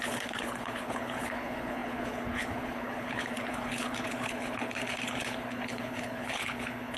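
Small plastic diamond-painting accessories and their packaging clicking and rustling as they are handled and put back into their box, with irregular sharp clicks over a steady low hum.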